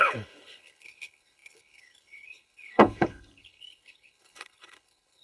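A spatula knocking against a stainless steel mixing bowl two or three times, the bowl ringing briefly, as thick bread dough is scraped out. About two and a half seconds in, one heavier knock as the bowl is set down on the wooden table. Birds chirp faintly.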